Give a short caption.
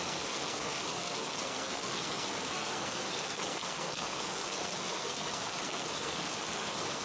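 Cauliflower kababs shallow-frying in hot oil: a steady sizzle with small scattered crackles.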